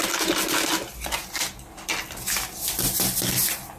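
Small packet of instant yeast crinkling and rustling as it is squeezed and emptied into a stainless steel mixing bowl, with a couple of dull taps about three seconds in.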